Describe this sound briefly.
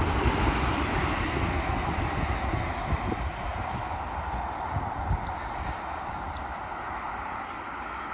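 Road traffic on a multi-lane highway.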